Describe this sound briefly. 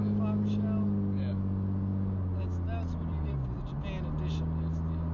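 Nissan 350Z's 3.5-litre V6 heard from inside the cabin under way, a steady engine note that climbs slowly with speed.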